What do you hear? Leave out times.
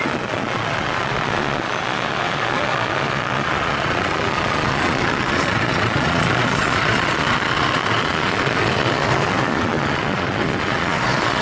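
Riding a motorbike through city street traffic: steady engine and road noise with a low engine hum that swells and fades, and other vehicles running close by.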